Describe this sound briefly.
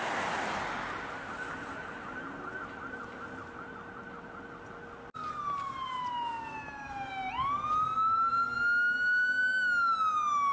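Fire engine siren.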